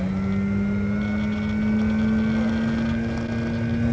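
Electric motor and propeller of an FMS Pitts radio-controlled biplane running steadily in flight, a whine whose pitch rises slowly.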